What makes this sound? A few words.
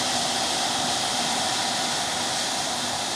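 combine harvester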